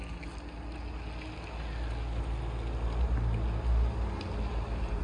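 A vehicle engine idling, with wind rumbling on the microphone; the low rumble grows louder about one and a half seconds in.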